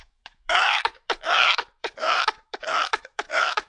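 A man laughing hard in a string of breathy, gasping bursts, roughly two a second, getting going about a second in.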